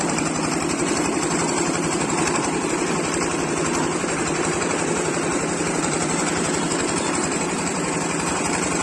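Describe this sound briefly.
Portable concrete mixer's small engine running steadily at an even speed.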